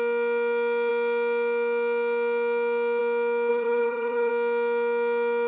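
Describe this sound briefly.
Sentry 10V3X outdoor warning siren sounding its steady alert signal: one loud, unwavering tone that holds the same pitch throughout.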